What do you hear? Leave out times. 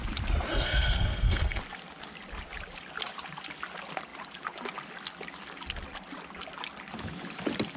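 Hobie kayak moving on the water.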